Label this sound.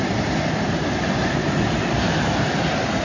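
ocean surf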